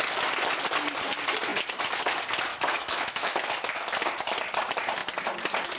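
Audience applauding: steady, dense clapping from many hands.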